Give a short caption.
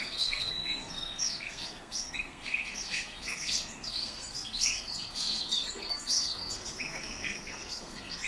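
Songbirds chirping and singing: a steady run of quick high chirps mixed with short trills and held whistled notes.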